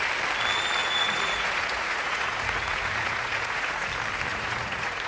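Audience applauding, with a high whistle about half a second in.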